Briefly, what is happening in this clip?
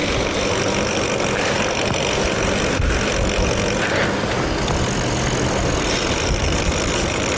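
Giant FastRoad Advanced 1 flat-bar road bike rolling along a paved path, a steady rolling and wind noise on the handlebar-mounted camera.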